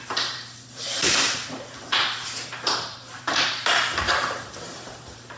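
Irregular sharp knocks and taps of mini hockey sticks striking a hardwood floor during play, about a dozen, the loudest about a second in.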